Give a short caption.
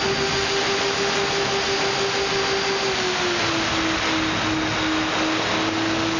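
RC model airplane's motor and propeller running under power through takeoff and climb: a steady high whine with rushing wind noise on the onboard microphone.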